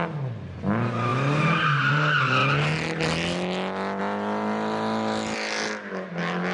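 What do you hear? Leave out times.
A car engine revving hard and held high, its revs swinging up and down again and again, with tyres squealing as the car slides.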